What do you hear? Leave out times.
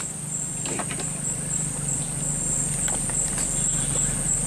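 Steady high-pitched drone of forest insects, broken by a few sharp clicks and short rattles.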